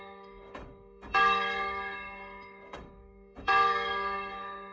Le Bourg, La Hoguette, France - La Hoguette - Église Saint-Barthélemy
La Hoguette (Calvados)
Église Saint-Barthélemy
12H